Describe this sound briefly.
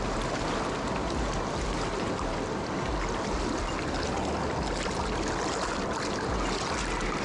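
Steady rush of a mountain river's flowing water.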